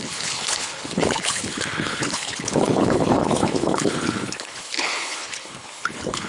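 Water sloshing and splashing in irregular bursts, with small knocks, from someone wading. The loudest burst is about three seconds in.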